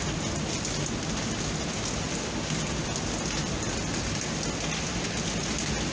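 Steady rain falling: an even hiss with many small drop ticks scattered through it.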